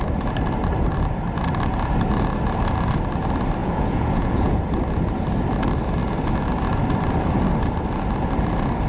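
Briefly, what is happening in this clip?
Motorcycle on the move: steady, loud wind rush over the microphone with the bike's engine running underneath.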